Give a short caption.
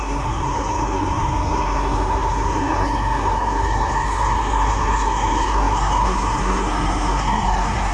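Massey Ferguson 375 tractor's diesel engine running steadily under load as it tows a laser land leveler's scraper bucket through the soil.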